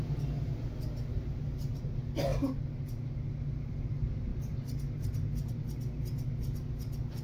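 Electric hair clipper humming steadily, with light high ticks scattered through. A short cough about two seconds in.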